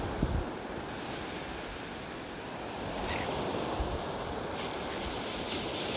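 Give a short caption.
Ocean surf breaking on a beach.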